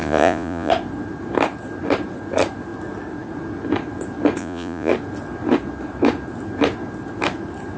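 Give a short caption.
Close-miked eating sounds.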